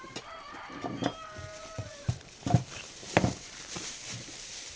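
A drawn-out animal call lasting about two seconds, followed by a few sharp knocks.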